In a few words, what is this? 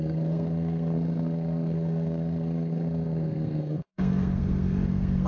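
car engine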